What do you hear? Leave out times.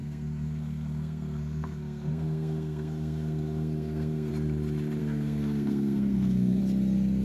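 Truck engine running hard on a steep climb.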